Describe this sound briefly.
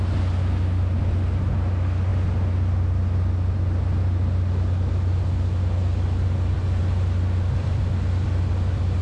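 Steady drone of a 1997 Albin 34 motor cruiser's engine running under way.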